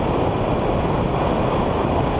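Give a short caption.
Car driven at track speed, heard from inside the cabin: a steady mix of engine, tyre and wind noise.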